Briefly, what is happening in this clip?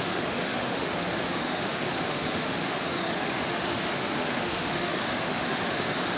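A broad, low waterfall about 4–5 m high and the white-water rapids below it, its water rushing steadily over the rocks.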